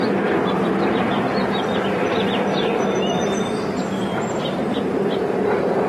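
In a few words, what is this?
hummingbird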